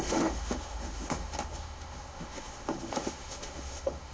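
Cardboard drone packaging being handled and moved aside by hand: a few short rustles and light knocks, the loudest right at the start.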